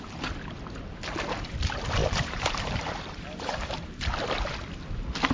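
Shallow rice-paddy water splashing and sloshing irregularly as fish are groped for by hand, over a low rumble.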